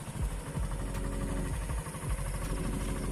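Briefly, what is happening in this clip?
Engine of a moving vehicle running steadily, with wind buffeting the microphone.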